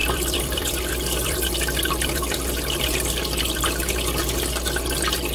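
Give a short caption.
Aquarium air bubbler: a steady stream of bubbles rising and breaking at the water surface, over a low steady hum.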